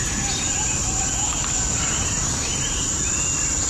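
Rainforest insects droning steadily on one high note, with a few faint short chirps from other animals over it.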